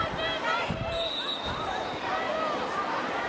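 Live pitch sound at a football match: players shouting and calling to each other, with thuds of the ball being kicked and a brief high whistle about half a second in.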